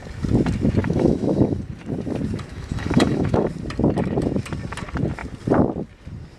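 Wind buffeting the microphone in irregular gusts during a bicycle ride over rough field ground, with scattered sharp clicks.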